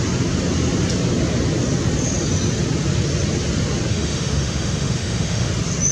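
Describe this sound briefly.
Steady low background rumble.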